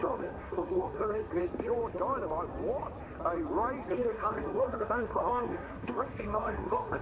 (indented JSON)
{
  "title": "Silverstone Circuit, Towcester, United Kingdom - world endurance championship 2002 ... superstock ...",
  "date": "2002-05-19 12:10:00",
  "description": "fim world enduance championship 2002 ... superstock support race ... one point stereo mic to minidisk ...",
  "latitude": "52.07",
  "longitude": "-1.02",
  "altitude": "152",
  "timezone": "Europe/London"
}